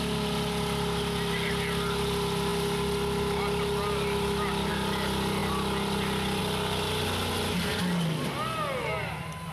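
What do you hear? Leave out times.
Pickup truck engine running hard under load as it drags a weight-transfer pulling sled, a loud, steady drone held at high revs throughout.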